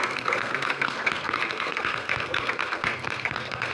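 Audience applauding, many hands clapping at once in an irregular patter, with the two people on stage clapping along.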